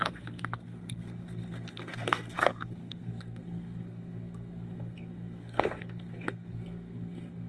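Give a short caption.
A plastic snack bag crinkling and rustling in short, irregular bursts as hands open it and reach in among puffed crackers. A steady low hum runs underneath.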